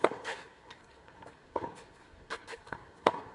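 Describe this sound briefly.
Tennis rally on a clay court: sharp pops of racquets striking the ball.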